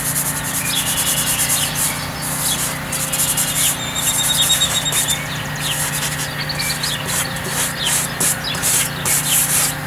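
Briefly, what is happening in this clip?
Charcoal scratching and rubbing on drawing paper in groups of strokes, with songbirds chirping again and again in the background over a steady low hum.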